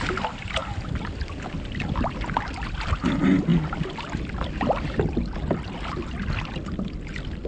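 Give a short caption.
Water lapping and slapping against a plastic kayak hull, with many irregular small knocks and a little wind on the microphone.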